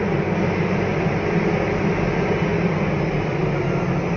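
Caterpillar 777 haul truck's diesel engine running steadily while the truck drives, heard from inside the cab as an even low hum with drivetrain noise.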